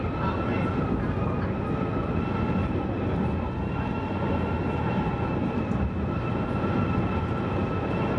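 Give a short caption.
Metra commuter train running at speed, heard from inside the cab car.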